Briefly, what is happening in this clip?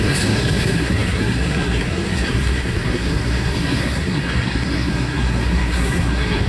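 A train's cars rolling past, a steady rumble with the clatter of wheels on the rails.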